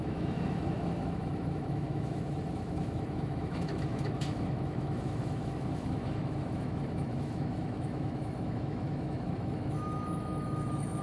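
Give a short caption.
Diesel engine of a Nissan Diesel KK-RM250GAN city bus running steadily at an even pitch, heard from inside the bus.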